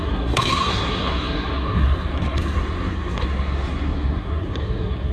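A badminton racket strikes a shuttlecock with one sharp crack about half a second in, followed by a brief ringing tone. A few fainter ticks come later, over a steady low hum.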